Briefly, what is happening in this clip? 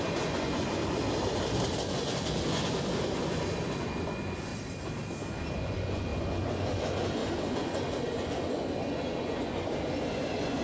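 Union Pacific freight train of covered hopper cars passing steadily, its wheels rumbling over the rails with thin high ringing tones above.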